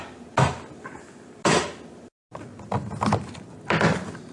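Objects being handled and set down on a table during unpacking: a series of sharp knocks and clatters at irregular intervals, with a quick cluster of them near the end.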